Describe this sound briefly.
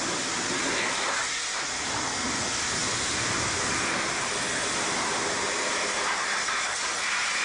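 Craftsman 1900 pressure washer spraying a steady jet of water onto a car's engine bay, an unbroken hiss of spray rinsing the engine and its covers.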